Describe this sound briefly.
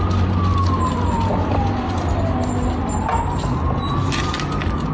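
An emergency vehicle siren wailing.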